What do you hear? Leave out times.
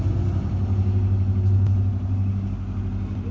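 Diesel train engine running with a steady low drone as the train approaches.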